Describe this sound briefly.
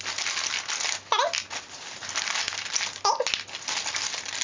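Hands rummaging in a cloth bag of lipsticks.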